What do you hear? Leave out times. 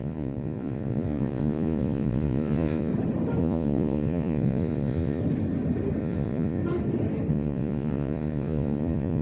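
A freight train's open-top aggregate cars rolling steadily past: a continuous rumble of steel wheels on rail with the clickety-clack of wheels crossing rail joints.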